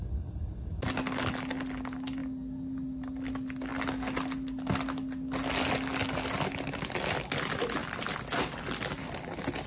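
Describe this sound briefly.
Handling noises: rustling and crinkling mixed with clinks and knocks of things being moved about.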